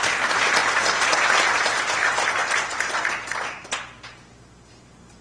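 Audience applauding, dying away about three and a half seconds in to quiet room tone.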